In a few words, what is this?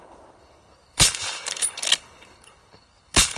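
rifle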